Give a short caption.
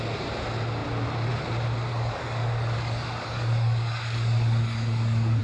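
Airbus A400M Atlas's four TP400 turboprop engines with eight-bladed propellers on a low pass: a loud, steady, low propeller drone over the rush of engine noise.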